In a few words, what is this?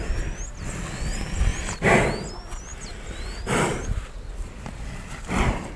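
water buffalo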